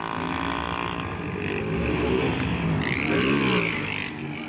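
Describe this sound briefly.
Motorcycle engines revving as riders pull wheelies, their pitch rising and falling.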